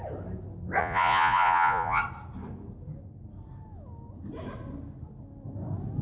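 Dog barking: a quick run of loud barks lasting about a second, then quiet.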